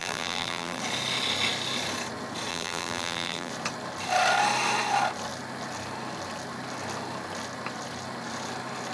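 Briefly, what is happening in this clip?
Hand chisel cutting and scraping a spinning wooden blank on a wood lathe: a continuous rasping of steel on turning wood, with several louder bursts as the tool bites.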